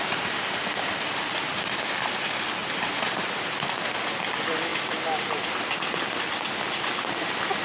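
Steady rain, with many scattered sharp ticks of drops striking an umbrella held over the microphone.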